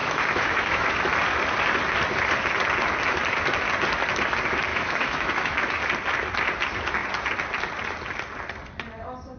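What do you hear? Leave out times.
Audience applauding.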